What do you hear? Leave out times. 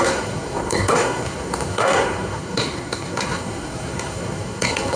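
Spoons and forks clinking and scraping against plates and bowls as several people eat at a table.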